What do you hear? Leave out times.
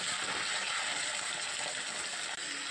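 Spice-marinated meat going into hot oil in a metal kadai, sizzling and frying as it is stirred with a spatula.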